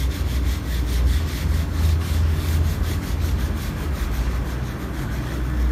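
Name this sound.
pastel on paper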